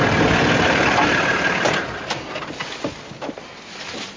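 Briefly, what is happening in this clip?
Volkswagen LT van driving up.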